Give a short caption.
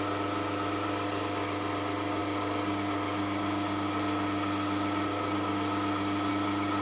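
Electric drill running steadily at about 500 rpm, a constant hum with several steady tones, while a 1.5 mm bit bores into the head of a socket-head cap screw to make a safety-wire hole.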